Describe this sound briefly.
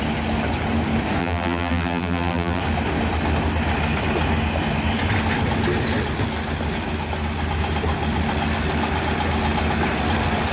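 Mobile impact stone crusher and a diesel excavator running together with a steady, heavy drone.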